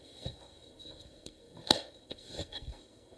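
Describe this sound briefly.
Light clicks, taps and brief scraping of nail-stamping tools, a scraper and a clear stamper, worked on a metal stamping plate.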